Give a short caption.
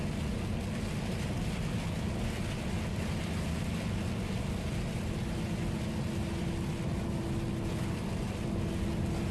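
Steady driving noise heard from inside a vehicle on a rain-soaked road: a low engine and road drone with a hiss of tyres on wet pavement and rain.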